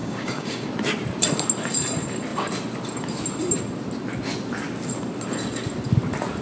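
Two puppies play-fighting: scuffling, mouthing and short dog noises, coming in scattered short sounds, the sharpest about a second in.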